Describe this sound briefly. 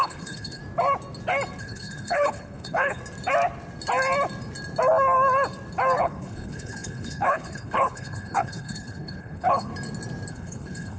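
Beagles giving voice, typical of hounds trailing a rabbit's scent.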